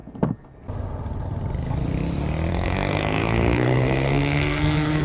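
A few short knocks, then a motorcycle engine pulling away: its note climbs steadily as it accelerates, then levels off, with a growing rush of wind noise.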